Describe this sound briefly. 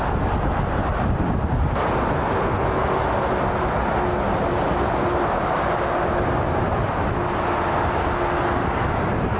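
Steady motorway traffic: tyre noise on the road and the diesel engines of passing articulated lorries.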